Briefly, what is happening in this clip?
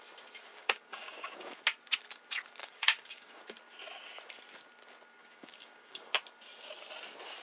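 Scattered small clicks, taps and rustling as hand tools are handled: a stud finder and strips of painter's tape.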